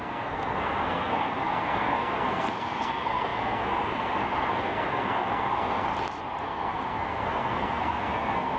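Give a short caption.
Steady noise of cars passing on a highway, mixed with a CN freight train of double-stacked containers running by behind the highway wall.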